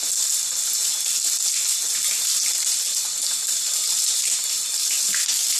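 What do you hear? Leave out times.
Water pouring steadily from a stone spout into a stone bathtub as it fills.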